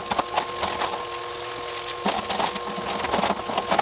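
Loose lava rock clattering and scraping as it is spread by hand inside a plastic barrel, with irregular clicks throughout, over a steady hum.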